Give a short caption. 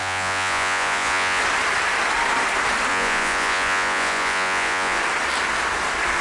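Concert-hall audience applauding after an orchestral piece ends.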